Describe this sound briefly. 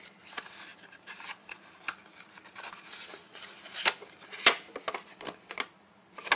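Paper instruction leaflets being unfolded and handled, crisp rustling and crinkling in spells.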